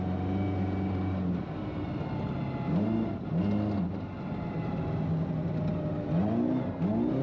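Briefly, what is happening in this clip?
Big-block V8 of a 1978 Ford F-250 prerunner, heard from inside the cab, revving up and easing off again and again as the truck is driven.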